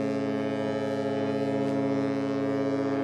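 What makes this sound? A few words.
ship horn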